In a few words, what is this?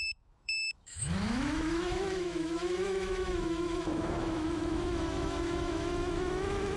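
drone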